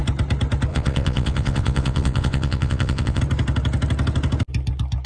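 Royal Enfield Bullet 350's single-cylinder engine thumping steadily through its aftermarket silencer while being ridden, about a dozen even beats a second. The sound breaks off for an instant near the end and picks up again.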